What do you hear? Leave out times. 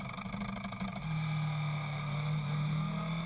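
Honda CBR 1000's inline-four engine on track, heard from on board, revving up through the gears and dropping in pitch as it slows for corners, over steady wind noise.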